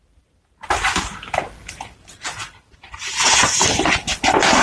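Paper rustling as the pages of a picture book are handled and turned: a short rustle about a second in, then a longer, louder one toward the end.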